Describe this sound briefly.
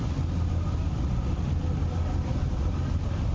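A ferry's diesel engine droning steadily under way, heard on the open deck over wind on the microphone and the rush of the wake.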